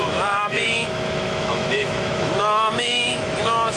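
Steady drone of a moving Greyhound coach heard from inside the passenger cabin: road and engine noise with a constant hum, under men's voices talking.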